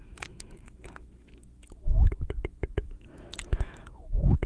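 Tongue clicks and wet mouth sounds made close to a microphone: a quick, uneven run of sharp clicks, with two louder, deeper puffs, one about two seconds in and one near the end.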